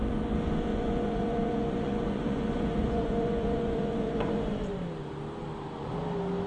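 Jungheinrich TFG 425s LPG forklift running with its engine held up in revs and a steady pitched hum while the duplex mast lifts the forks. There is a click about four seconds in, then the pitch falls and settles at a lower steady note.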